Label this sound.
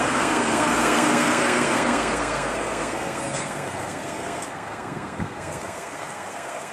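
vehicle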